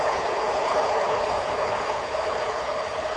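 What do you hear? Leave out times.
A loud vehicle going by.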